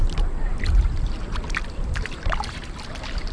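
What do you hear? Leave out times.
Wind rumbling on the microphone over shallow sea water sloshing and splashing.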